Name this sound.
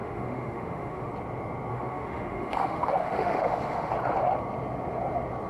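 water splash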